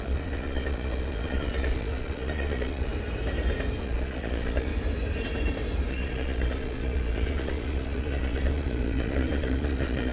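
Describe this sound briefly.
Canadian Pacific grain train's covered hopper cars rolling past, a steady loud rumble and clatter of steel wheels on the rails.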